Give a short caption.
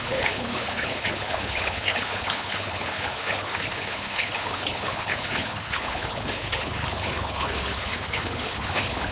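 Water pouring from an inlet pipe into a shallow crayfish pond, a steady splashing trickle with small irregular splashes.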